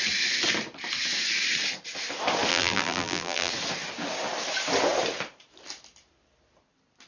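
Loud hissing, scraping noise that broadens into a fuller rustle about two seconds in and stops abruptly about five and a half seconds in, followed by a single faint click near the end.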